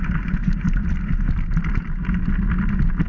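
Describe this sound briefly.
Mountain bike rolling over dirt singletrack, heard through a camera mounted on the bike: a steady rumble of tyre and frame vibration with wind on the microphone, and many small clicks and rattles as the bike hits bumps.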